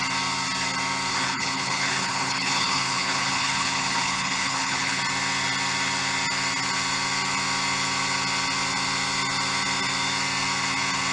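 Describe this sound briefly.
Ultralight aircraft engine and propeller droning at a steady cruise setting, with a constant rush of wind noise over it.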